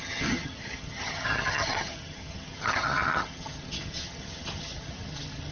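Hands tearing into a whole roast chicken on a plate: a few short tearing and handling noises, the loudest about two and a half seconds in, over a steady low hum.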